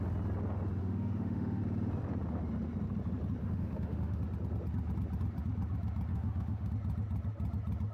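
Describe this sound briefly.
1988 Yamaha Virago 1100's air-cooled V-twin engine under way, its carburettors freshly synchronized. The engine note rises and falls in pitch.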